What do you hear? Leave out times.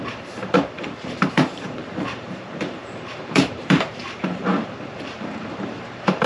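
Lego Technic plastic pieces clicking as they are handled and pressed together: irregular sharp clicks and snaps.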